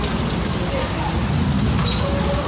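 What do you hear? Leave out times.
Steady patter of rain, with faint distant voices.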